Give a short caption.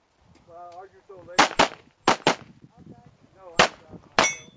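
Semi-automatic pistol fired rapidly during a practical shooting stage, the shots coming mostly in quick pairs, two per target.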